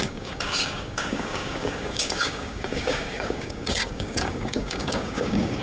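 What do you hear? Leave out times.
Scattered light clicks, taps and knocks of hands handling parts on a tanning bed canopy.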